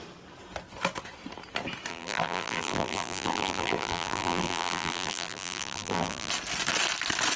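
A small cardboard blind box being torn open, with a few sharp snaps about two seconds in, then the black foil bag inside crinkling as hands handle and open it.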